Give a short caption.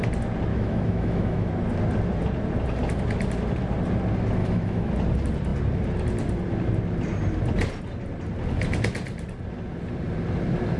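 Scania K280UB bus's 9.3-litre five-cylinder diesel running under way, heard from inside the cabin, with light rattles and clicks over a steady engine drone.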